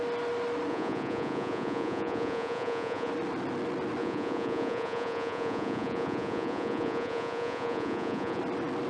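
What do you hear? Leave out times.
Underground mine ventilation fan surging.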